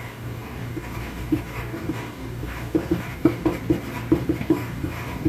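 Coloured pencil writing on paper: faint, irregular short scratching strokes of handwriting, coming thicker in the second half.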